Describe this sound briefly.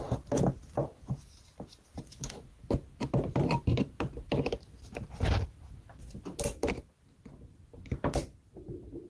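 Pliers and hands working on a snowmobile fuel pump's hose clamps and rubber fuel lines: irregular clicks, taps and rubbing.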